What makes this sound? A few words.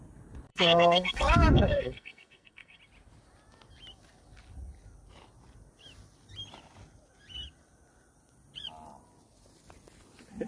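cockatiel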